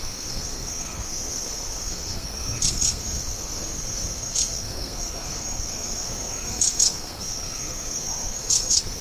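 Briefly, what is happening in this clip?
Crickets trilling in a steady, high, unbroken chorus.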